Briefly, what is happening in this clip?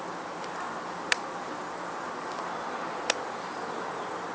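Steady background hiss.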